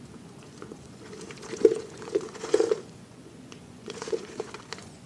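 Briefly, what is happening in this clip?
Hands scooping potting soil and pushing it into a thin clear plastic bottle.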